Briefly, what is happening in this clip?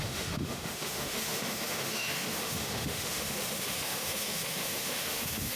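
LNER Peppercorn A1 three-cylinder Pacific steam locomotive approaching at low speed: steam hissing, a few low exhaust puffs, and wheels clicking over the rail joints, growing slightly louder as it nears.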